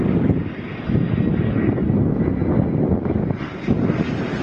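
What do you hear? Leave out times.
Airbus A321's CFM56 turbofan engines on final approach, flying low past: a jet roar that builds and holds.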